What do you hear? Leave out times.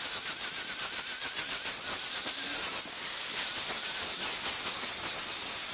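A large wood lathe turning a wood blank, with a hissing scrape against the spinning wood that rises and falls in quick, regular surges.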